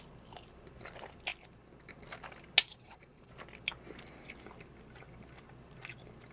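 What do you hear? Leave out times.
Close-miked mouth sounds of a man eating truffle cream pasta: chewing noodles.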